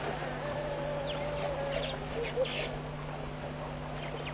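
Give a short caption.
Waterhole sounds of African elephants sloshing and splashing in the shallows, with scattered short clicks and bird calls over a steady low hum.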